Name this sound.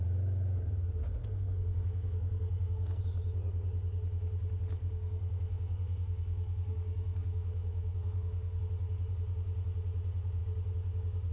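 UTV engine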